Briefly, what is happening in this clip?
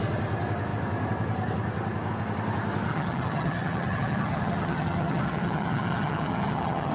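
Kawasaki Teryx4 800 side-by-side's V-twin engine idling steadily.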